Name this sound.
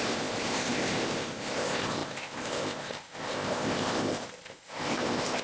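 tarp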